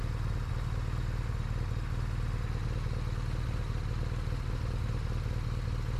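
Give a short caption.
BMW R nineT Pure's 1170 cc air/oil-cooled boxer twin running steadily at constant revs, heard from a helmet-mounted camera. The engine note holds the same pitch throughout, with no revving or gear changes.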